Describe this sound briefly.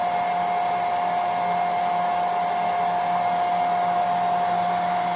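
Handheld hair dryer running steadily: a rush of air with a constant high motor whine, the level swelling and dipping slightly as the dryer is moved about.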